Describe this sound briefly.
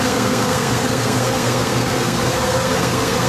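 Honey bees massed on the bottom board of a top bar hive, buzzing as a steady, unbroken hum.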